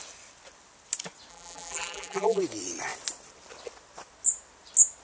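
A bird calling close by: a run of about six short, high chirps in the second half. Scattered sharp clicks and one brief spoken 'A' come earlier.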